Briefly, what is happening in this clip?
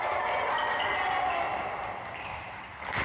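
A soccer ball being kicked and bouncing during practice, several separate thuds, with short high squeaks and children's voices in the background.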